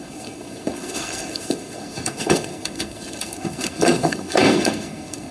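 Plastic push clip being pried out and a hard plastic trim panel handled: a few short plastic clicks and knocks, the loudest about four and a half seconds in.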